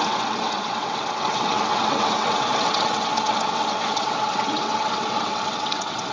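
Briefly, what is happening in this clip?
Grifo electric tomato and pepper paste machine running steadily: its motor hums while wet pulp is pressed through the sieve, giving a watery, pump-like sound.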